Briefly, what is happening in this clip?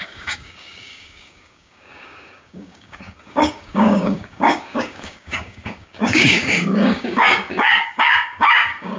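Puppy barking in a rapid string of high-pitched yaps, with throaty growls in between, during rough play with an older dog.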